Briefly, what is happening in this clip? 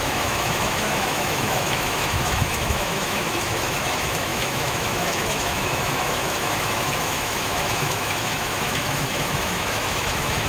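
Heavy rain pouring steadily onto paving, clay plant pots and leaves.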